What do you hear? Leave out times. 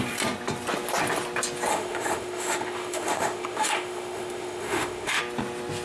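Hand ratchet and socket clicking in short runs as the fuel-tank bolts are backed out, with scattered clicks and light knocks from handling the bolts and the tank.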